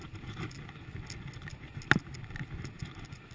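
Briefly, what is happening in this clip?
Mountain bike riding over a dirt forest trail: a steady low rumble of tyres on the ground, with frequent clicks and rattles from the bike over bumps and small stones.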